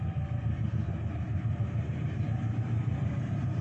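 Diesel-electric locomotive approaching with its train, its engine making a steady low rumble. Above it, a level-crossing warning alarm sounds, two tones alternating over and over.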